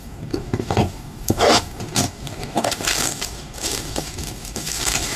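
Clear plastic shrink-wrap being torn and crinkled off a sealed cardboard box of trading cards, with a few sharp knocks as the box is handled.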